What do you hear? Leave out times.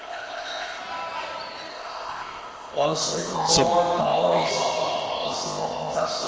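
Indoor basketball gym ambience: voices of players and crowd echoing in the hall, with a basketball bouncing on the hardwood court.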